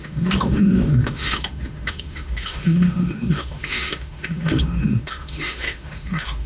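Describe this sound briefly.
Close, quiet chewing and crunching of fast-food fries and a crispy chicken sandwich, with scattered crisp mouth clicks and a few short low hums between bites.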